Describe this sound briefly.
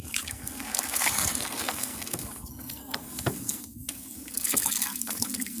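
Lake water splashing and trickling beside a small boat as a dead mallard hen is grabbed and lifted dripping out of the water, with occasional knocks of handling against the boat.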